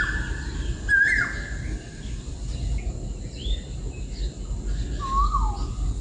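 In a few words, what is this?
bird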